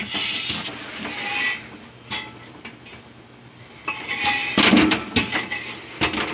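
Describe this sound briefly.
Enamelled steel paella pan being handled and turned over: rubbing and scraping against a surface, with two sharp metallic clanks.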